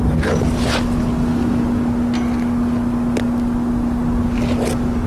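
Location background sound: a steady low hum over a rumbling noise bed, with a few short, scattered clicks or scuffs.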